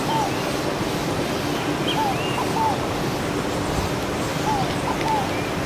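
Birds calling: short falling two-note calls repeated every couple of seconds, with fainter higher chirps from other birds, over a faint steady low hum.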